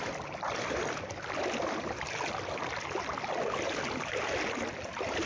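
Wading through floodwater: water swishing and sloshing around the legs with each stride, about once a second.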